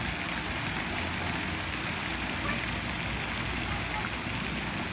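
Water spraying and splashing at a splash-pool play structure: a steady rushing hiss over a constant low rumble.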